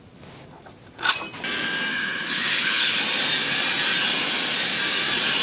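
An Evolution sliding mitre saw cutting through a rough-sawn dark ash board: a sharp click about a second in, then the saw starts up and runs steadily, growing louder as it cuts from about two and a half seconds in.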